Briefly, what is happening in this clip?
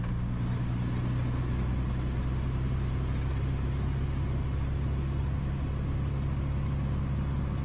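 Kenworth W900 dump truck's diesel engine pulling steadily, heard from inside the cab, with a faint high whistle above the engine note.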